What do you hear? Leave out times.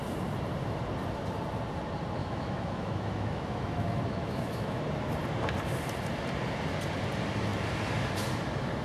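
Steady low rumble with a fainter hiss above it.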